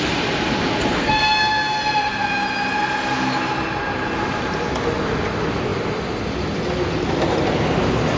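Metro train braking to a stop at the platform, with a steady high brake squeal for about four seconds that sinks slightly in pitch, over the rumble of the train.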